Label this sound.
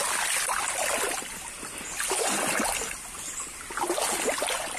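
water splashing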